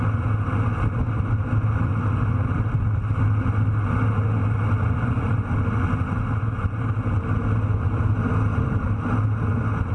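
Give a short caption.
Steady rush of wind on the microphone with tyre and road noise from a vehicle travelling along an asphalt road at speed.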